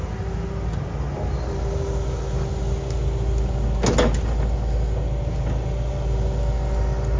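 Hitachi Zaxis 210 LC excavator's diesel engine running steadily under load, with a steady whine over it. About halfway through comes a short crash as the stump grapple drops a root-laden stump onto the trailer.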